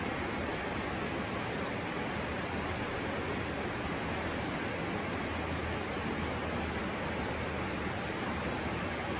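Steady rain falling, an even unbroken hiss with no single drops or other sounds standing out.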